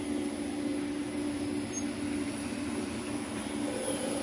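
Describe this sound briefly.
Battery-electric city buses moving off slowly in convoy, one passing close.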